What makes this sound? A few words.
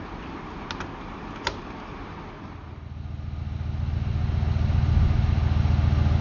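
car engine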